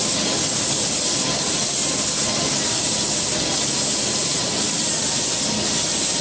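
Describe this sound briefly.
Automatic zipper slider assembly machine running.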